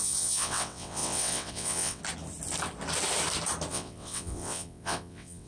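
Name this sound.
paper bag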